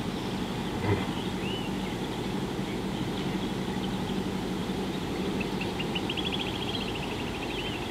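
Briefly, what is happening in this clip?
Birds calling over a steady outdoor hiss.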